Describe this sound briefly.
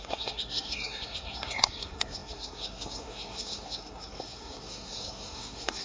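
Birds chirping continuously in quick, high-pitched notes.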